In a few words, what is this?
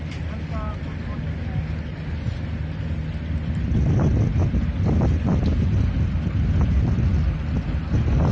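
wind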